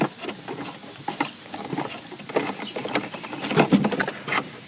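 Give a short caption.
Screwdriver working an instrument-cluster mounting screw under a car dashboard: faint, irregular small clicks and scrapes of metal on plastic.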